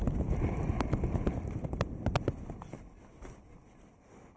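Downhill skiing: wind rumbling on the microphone and skis scraping over hard-packed groomed snow, with a few sharp clacks, dying away about two and a half seconds in as the skier slows to a stop.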